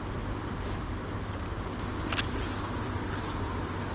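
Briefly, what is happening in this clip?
City street traffic: cars and other vehicles passing over a steady low rumble.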